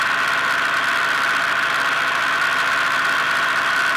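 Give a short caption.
Rans S-12 light aircraft's engine and propeller running steadily in a descent, heard loud from inside the cockpit as an unbroken drone.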